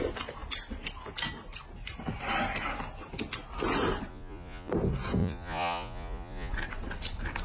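Two people slurping noodles from bowls, mixed with short sharp clicks of chopsticks against the bowls.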